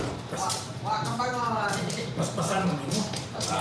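Mahjong tiles clicking and clacking against one another and the table as players draw, place and push tiles along the wall: many short sharp clicks, with people talking over them.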